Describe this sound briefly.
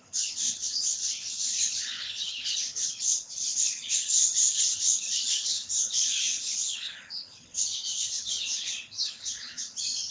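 Birds chirping: many quick overlapping high chirps, faint, with brief lulls.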